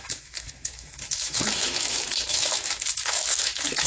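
Trading card pack wrapper crinkling as it is handled and opened; a few faint clicks at first, then dense crinkling from about one and a half seconds in.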